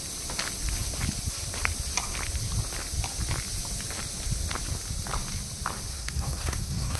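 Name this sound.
footsteps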